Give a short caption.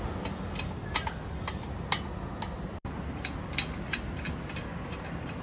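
Hand screwdriver driving a screw into a steel tube frame: scattered, irregular sharp metal clicks and ticks over a steady low hum.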